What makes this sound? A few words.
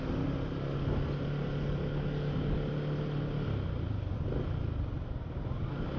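motorcycle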